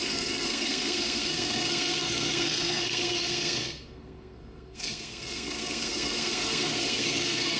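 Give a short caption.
A turning tool cutting rough-sawn walnut spinning on a Powermatic lathe.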